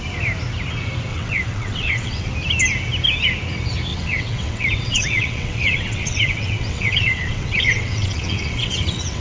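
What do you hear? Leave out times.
Nature ambience: many small birds chirping and twittering over a steady low rumble.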